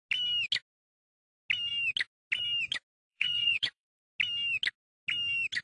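Ashy tailorbird call: six short, loud notes spaced about a second apart, each a steady high whistle that ends in a quick flick. The notes are cut clean with complete silence between them, as in an edited, looped recording.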